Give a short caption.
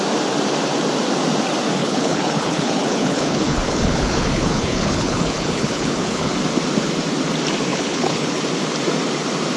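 Steady rush of a shallow mountain stream running over rocks and small cascades.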